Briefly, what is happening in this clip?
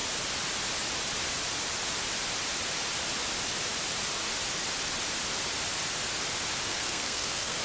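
Steady white noise: an even, unbroken hiss, strongest in the high end, with no change in level.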